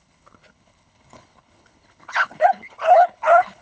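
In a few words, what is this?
dog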